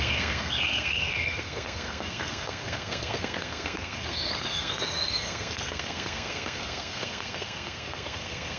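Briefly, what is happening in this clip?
Steady rain falling on leaves.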